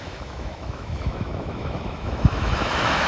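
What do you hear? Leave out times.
Small waves breaking and washing up a sandy beach.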